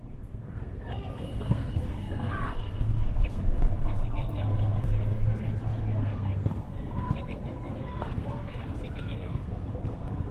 Clement Clarke Moore Park, Elmhurst, Queens, NY, USA - Clement Clarke Moore Park
Overcast day at the park. A good amount of physical and social activity by park goers. I was recording at a central bench at 120 degree angle pointing toward the basketball courts. The bench mid way through gets hit with volley ball and thus the low bass hit. Using a zoom H4n.
13 July 2013